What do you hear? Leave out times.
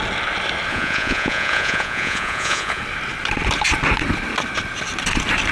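Skateboard wheels rolling steadily over concrete.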